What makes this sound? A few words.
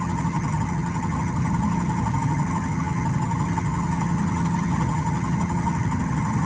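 ATV engine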